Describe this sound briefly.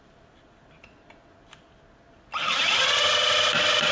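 Restored National EZ6605 cordless impact driver run with no load.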